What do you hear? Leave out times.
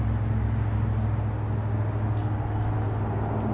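A steady low mechanical hum, with a few faint, short, high chirps above it.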